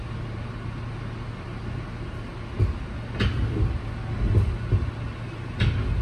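Subway car running on the rails, heard from inside the car: a steady low rumble with several sharp clacks and knocks from the wheels and car body, bunched between about three and six seconds in.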